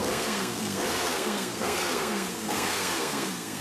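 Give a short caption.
Motorcycle engine revved over and over in quick blips.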